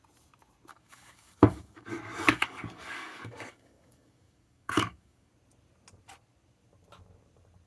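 Nakabayashi craft-paper pen stand being handled and opened out on a table: a knock, about two seconds of paperboard rustling and scraping, a second knock about five seconds in, then a few faint taps.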